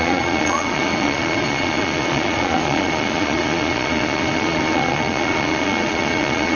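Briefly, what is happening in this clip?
INDEX G200 CNC turning centre running a machining cycle.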